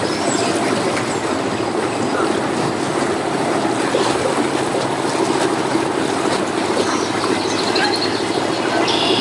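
Mercury outboard motor on a pontoon boat running steadily at low speed while the boat manoeuvres, with propeller wash churning the water.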